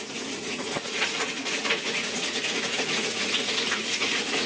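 Water running from a hose into a metal basin, filling it with a steady splashing hiss.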